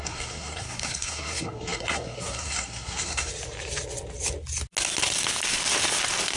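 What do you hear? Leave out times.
Gym chalk being crushed and crumbled by hand: soft crumbling with scattered small cracks over a steady low hum.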